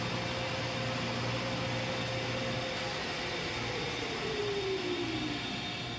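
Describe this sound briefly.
Shopsmith bandsaw running while cutting a circle in a wood round that is turned on a circle-cutting fixture's pivot pin.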